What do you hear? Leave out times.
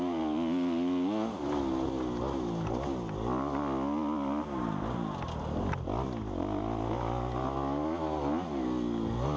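Dirt bike engine at close range, its pitch rising and falling over and over as the throttle is opened and closed while riding.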